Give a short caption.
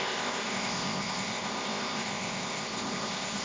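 Nearly 70-year-old Hoover 119 upright vacuum cleaner running steadily while pushed back and forth over a rug, vacuuming up carpet powder. A constant motor hum with a high airy hiss on top, its low hum wavering slightly with each stroke.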